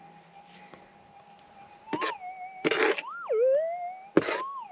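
Minelab GPX 6000 gold detector's steady threshold tone, swelling up and dipping in pitch several times as a scoop of dirt is passed over the coil: the target signal, showing the target is in the scoop. Short bursts of gravel rattling in the plastic scoop come between the swells.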